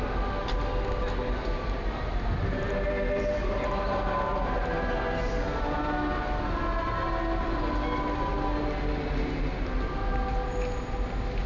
New Taipei City, Taiwan - in the hospital
8 November